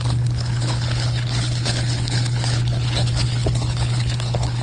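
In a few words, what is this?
paper bedding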